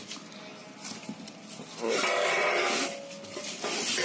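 Motorcycle parts being handled in a cardboard box: cardboard rustling and metal parts knocking. A loud scraping rustle with a faint metallic ring lasts about a second, starting about two seconds in.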